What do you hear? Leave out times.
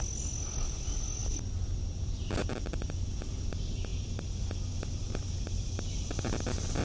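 Summer forest ambience: a steady high-pitched insect drone with a few brief chirps over a low steady rumble.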